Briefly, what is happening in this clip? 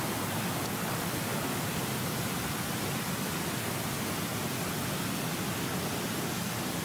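Bubble-type potato strip washing machine running: its tank of water churned by air bubbles and overhead spray nozzles makes a loud, even rushing of water.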